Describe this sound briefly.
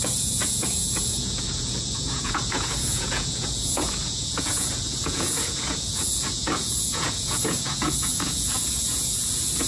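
Scissors snipping through a cereal box's thin cardboard in short, irregular cuts, over a steady high chirring of insects.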